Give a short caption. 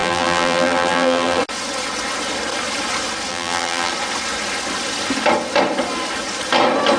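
Springboard diving at an outdoor pool: a steady hiss of water and faint voices.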